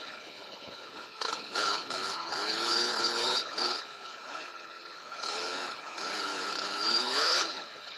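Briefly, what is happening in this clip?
Children's dirt bike engines revving, the pitch climbing and falling back several times as the throttle is worked.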